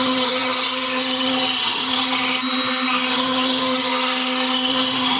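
X-Carve CNC router's spindle running steadily with a constant whine as its small bit carves shallow concentric circle grooves into a Tasmanian oak blank.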